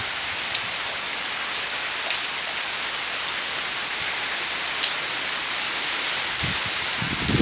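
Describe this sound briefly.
Steady rain falling, an even dense hiss sprinkled with small sharp drop ticks.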